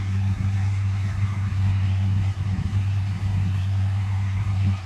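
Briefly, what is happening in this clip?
Kubota DC70 combine harvester's diesel engine running steadily under harvesting load, a constant low drone.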